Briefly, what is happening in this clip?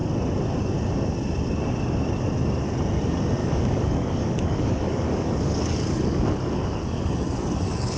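Motorcycle riding down a hill road.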